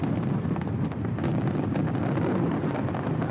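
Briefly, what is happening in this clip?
Fireworks going off in a continuous barrage, with many bursts overlapping into a dense, unbroken rumble full of sharp cracks.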